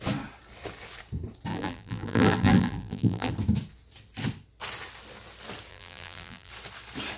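Clear plastic bag crinkling and rustling around a large speaker as it is lifted out of a cardboard box and set down, with a few dull knocks of the box and speaker. The handling is busiest in the first five seconds and softer after.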